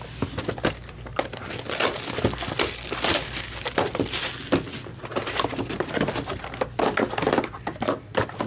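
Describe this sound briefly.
Trading-card packaging being handled, crinkled and torn open.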